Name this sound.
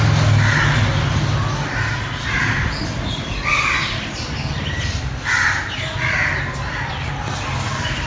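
crow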